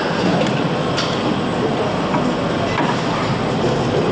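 A white-faced mallet knocking on an aluminium motorcycle engine crankcase: two sharp knocks about three seconds apart, over steady assembly-hall background noise.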